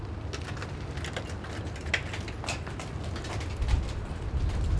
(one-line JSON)
{"title": "Lipa, Kostanjevica na Krasu, Slovenia - Ice falling from tower", "date": "2020-12-03 10:17:00", "description": "Ice falling down from tv, radio antena tower on mount Trstelj, Slovenia 3.12.2020. In the background you can hear cracking sleet on a bush.\nRecorded with Sounddevices MixPre3 II and Sennheiser ME66, HPF60hz.", "latitude": "45.86", "longitude": "13.70", "altitude": "629", "timezone": "Europe/Ljubljana"}